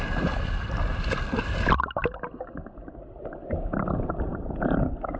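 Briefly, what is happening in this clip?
Sea water splashing and sloshing against a GoPro's waterproof housing at the surface.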